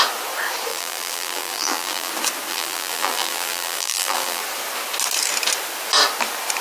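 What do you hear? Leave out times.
Scattered small clicks and taps from handling earring parts and a clear plastic kit box, a few at a time.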